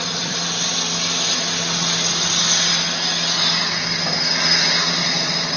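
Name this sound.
fire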